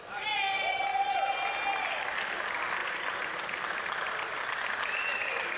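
Audience applauding a jiu-jitsu winner, a steady patter of clapping. A long, high call rises over it about half a second in, with another short call near the end.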